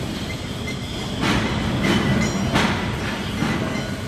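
Welding positioner's tilt drive running as the work table tilts back toward horizontal: a steady mechanical hum, with a series of louder grating surges starting about a second in.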